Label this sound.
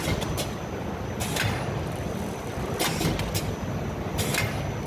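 packing machine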